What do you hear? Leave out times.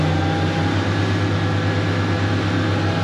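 Motorboat engine running steadily under way: a constant low drone over a broad steady hiss.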